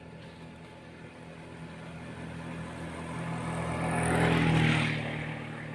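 A motor vehicle passing by: its engine noise swells to its loudest about four and a half seconds in, then fades away.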